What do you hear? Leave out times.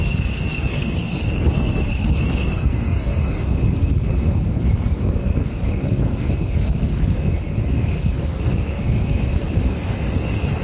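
B-1 Lancer bomber's jet engines running.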